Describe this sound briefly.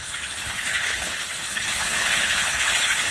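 Land Rover Defender 90's engine labouring under load as it crawls up a steep rocky climb, struggling a bit, with a steady hissing rush over it. The sound grows steadily louder as the vehicle comes closer.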